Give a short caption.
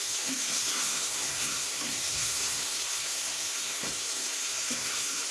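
Steady sizzling hiss of a tomato-onion masala cooking in a hot kadhai, with water and boiled potatoes just added.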